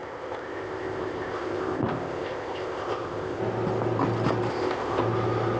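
A steady low hum in the background, with a few light clicks and knocks as laser-cut bamboo box pieces are handled and fitted together on the bench.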